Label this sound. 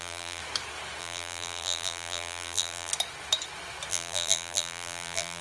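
spoon and jar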